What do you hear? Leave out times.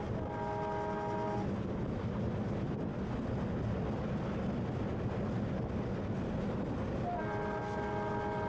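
Alco WDM3D diesel locomotive running at speed, its engine and wheels on the rails heard from inside the cab, with the locomotive's multi-tone horn sounding.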